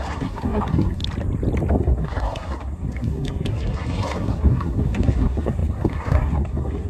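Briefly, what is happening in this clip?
Water splashing and lapping around a kayak out on the water, with wind rumbling on the microphone.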